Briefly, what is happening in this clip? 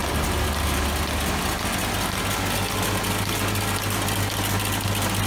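APR Box Plus 2 folder gluer running: a steady low hum with many light clicks, the machine folding and gluing crash-lock cartons.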